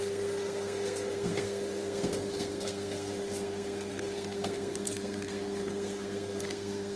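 Steady electrical hum with a higher tone over a lower drone, and a few faint clicks and taps.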